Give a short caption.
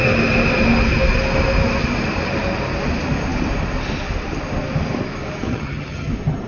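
Electric passenger train pulling out along the platform and running away into the distance. Its steady high whine and rolling noise fade as it draws off.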